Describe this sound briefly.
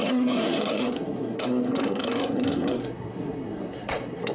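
Motors and gears of a student-built pick-and-place robot arm running with a rattling, ratchet-like buzz as the arm moves.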